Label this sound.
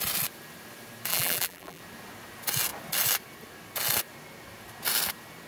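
welder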